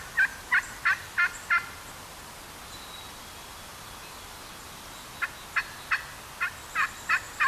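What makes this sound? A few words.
turkey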